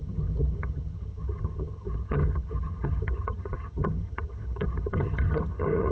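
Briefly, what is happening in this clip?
A kayak on the sea: water lapping and knocking against the hull in irregular splashes and thumps over a low rumble of wind on the microphone.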